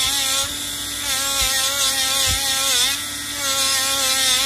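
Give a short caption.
Small handheld rotary tool spinning a buffing wheel against a heat-blackened copper ball: a steady high motor whine whose pitch wavers and dips now and then, over the hiss of the wheel on the metal. The buffing is taking off the black oxide film to bring up the red cuprous oxide beneath.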